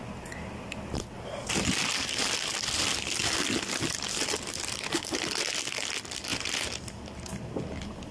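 Thin paper wrapping crinkling and rustling as hands press and handle a wrapped package, with a sharp click about a second in. The crinkling is dense from a little under two seconds in and dies down near the end.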